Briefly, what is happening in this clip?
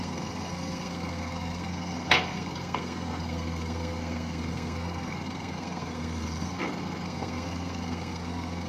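Komatsu PC200 excavator's diesel engine running steadily while the long-reach boom and bucket move.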